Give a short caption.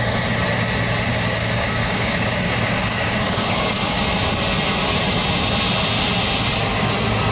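Jet airliner engines running: a continuous, even drone with a low hum and a thin high whine above it.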